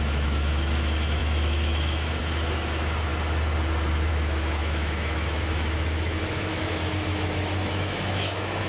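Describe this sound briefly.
Diesel engine of a truck-mounted crane running steadily under load while it hoists a wrecked truck.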